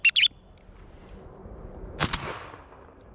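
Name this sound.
shotgun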